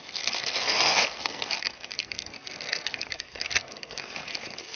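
Clear plastic bag crinkling, loudest for about the first second, then lighter crackling and rustling that goes on through the rest.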